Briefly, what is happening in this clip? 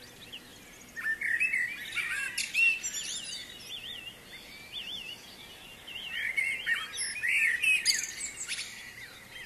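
Small songbirds chirping and twittering, many calls overlapping.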